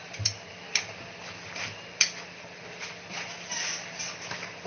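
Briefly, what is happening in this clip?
A spatula knocking and scraping against an aluminium wok as marinated chicken pieces are turned.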